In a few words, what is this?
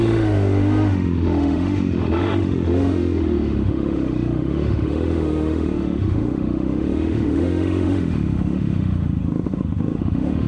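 motorcycle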